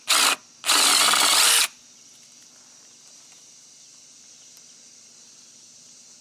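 DeWalt 20V brushless cordless drill boring into a plastic mower bumper: three short trigger pulls, then one run of about a second that stops about one and a half seconds in.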